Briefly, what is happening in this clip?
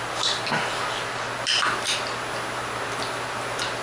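Eating sounds: a scattered handful of short, soft clicks and smacks, about nine in all.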